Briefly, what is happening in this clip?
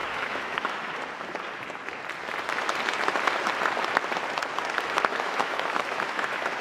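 Audience applause.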